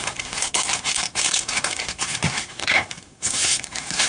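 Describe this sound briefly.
Plastic mailing bag crinkling in irregular bursts as it is handled and cut open with scissors, with a few sharp clicks.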